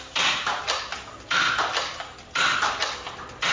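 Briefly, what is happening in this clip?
Nerf Elite 2.0 Commander RD-6 spring blaster firing foam darts.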